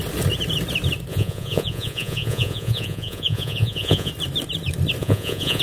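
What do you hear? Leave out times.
A brood of two-week-old buff chicks peeping: a steady stream of short, high, downward-sliding cheeps from several birds at once, overlapping with no pause.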